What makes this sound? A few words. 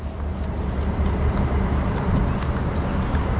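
traffic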